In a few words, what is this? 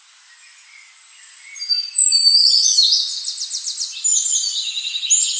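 bird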